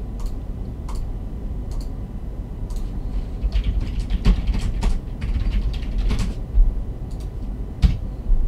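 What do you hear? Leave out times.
Typing on a computer keyboard: scattered key clicks.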